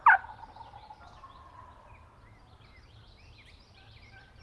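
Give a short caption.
Turkey yelping.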